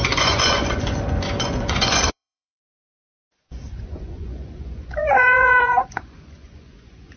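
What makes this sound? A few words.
cat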